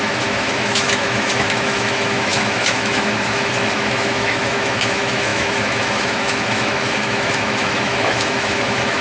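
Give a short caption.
A cooking utensil clinking and scraping against a frying pan as rice is stirred, with a few scattered sharp knocks.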